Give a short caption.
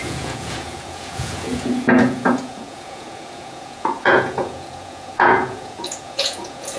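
Ultrasonic mist maker agitating the water in a glass, with water spattering and plopping in a few sharp splashes.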